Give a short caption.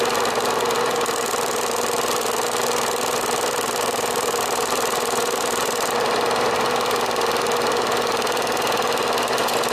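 Film projector running, a steady, unbroken mechanical whirr of its motor and film-advance mechanism.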